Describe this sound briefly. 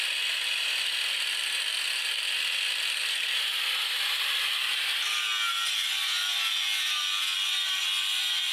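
Makita XAG12 36V (2×18V) cordless 7-inch angle grinder with a grinding wheel, grinding a rusty steel I-beam: a continuous high motor whine mixed with the rasp of the disc on the steel.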